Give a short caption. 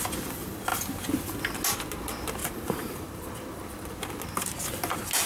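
Telesteps telescopic aluminium ladder being collapsed: irregular sharp clicks and knocks as the rung release buttons are pressed and the sections slide down and seat on one another.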